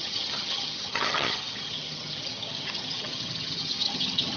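Chopped garlic and onion sizzling in hot oil in a wok, a steady frying hiss, with one brief sharp knock about a second in.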